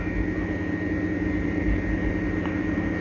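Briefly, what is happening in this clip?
Steady low droning hum that holds one set of tones and grows slightly louder.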